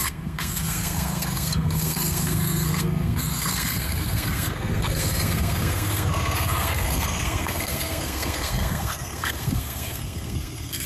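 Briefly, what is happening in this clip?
Mason's trowel scraping and rubbing wet cement along the inside of a freshly cast concrete ring, over a steady low rumble.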